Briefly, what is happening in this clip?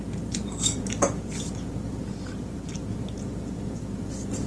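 Close-miked eating of soft cake: quiet chewing and small mouth clicks, with a few sharp clinks of a metal fork against a plate.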